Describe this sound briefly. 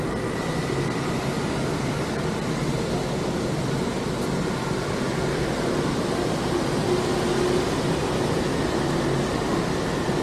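City street ambience.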